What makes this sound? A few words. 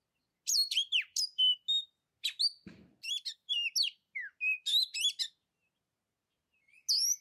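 magpie-robin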